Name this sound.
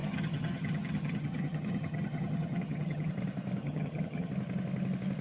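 motorcycle engine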